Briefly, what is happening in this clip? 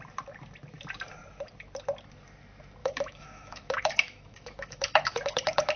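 Cooking oil poured from a large plastic bottle into a frying pan.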